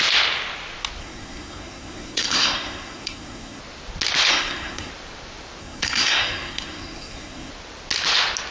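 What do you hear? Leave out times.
Suppressed .22 Long Rifle shots from a semi-automatic Ruger 10/22 short-barreled rifle fitted with a Sparrow suppressor.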